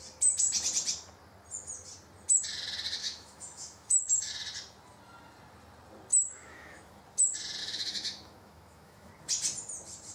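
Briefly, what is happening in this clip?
Tit nestlings begging from inside a metal ashtray used as a nest.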